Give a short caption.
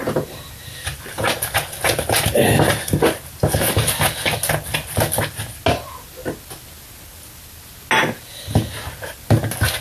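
A fork stirring pancake batter in a tub: quick, irregular scraping and tapping.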